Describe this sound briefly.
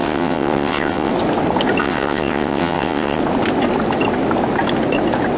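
Water-bath canner boiling steadily on the stove, with scattered light clinks and taps of a ladle and funnel against a pot and glass canning jars as hot relish is spooned in.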